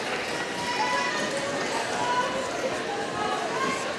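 A large gym hall full of overlapping distant voices from skaters and spectators, with the rolling of quad roller skates on the wooden floor underneath.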